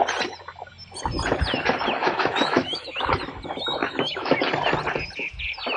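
Small birds chirping repeatedly, over a louder rough rustling noise that drops away briefly about a second in and then returns.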